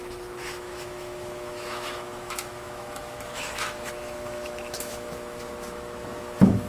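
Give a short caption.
Steady hum of a few held tones.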